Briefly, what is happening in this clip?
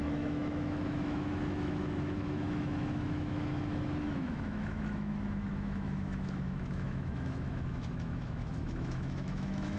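Volvo B10BLE single-decker bus's six-cylinder diesel engine and cooling fan heard from inside the bus as it pulls away.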